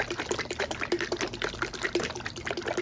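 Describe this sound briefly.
Oil and water sloshing inside a capped bottle shaken hard and fast by hand, a rapid, continuous run of splashing strokes as the two liquids are churned into a cloudy mix of little bubbles.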